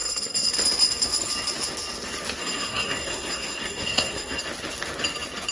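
Chocolate chips poured from a plastic bag into a ceramic bowl on a kitchen scale: a continuous rattling patter of hard chips hitting the glazed bowl and each other.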